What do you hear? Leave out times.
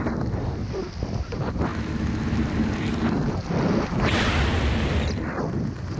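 Wind buffeting an action camera's microphone during parachute canopy flight.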